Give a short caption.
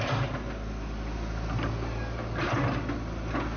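Hitachi excavator's diesel engine running steadily, with scrapes and clanks at irregular intervals as the bucket digs soil and dumps it into a truck.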